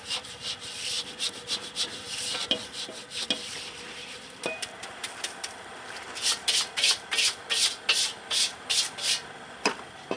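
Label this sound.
spatula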